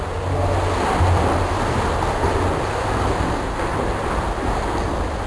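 Swimmers' kicking splashing and churning the water of a pool: a steady, even wash of water noise that swells a little about half a second in.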